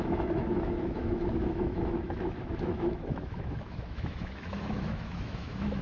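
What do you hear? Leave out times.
Stand-up jet ski engine running at a steady high speed with water rushing past.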